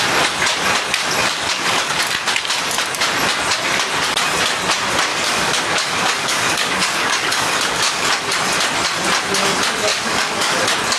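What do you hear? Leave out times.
Hand looms at work, making a continuous, dense, irregular wooden clacking of shuttles and beaters.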